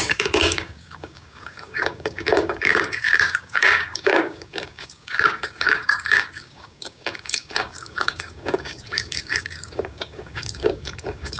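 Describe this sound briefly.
A person biting and chewing a crisp brown snack right at the microphone, giving irregular crunches one after another.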